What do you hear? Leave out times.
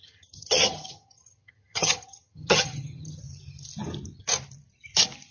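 Metal spoon stirring and spreading thick, wet besan barfi mixture in a steel tray.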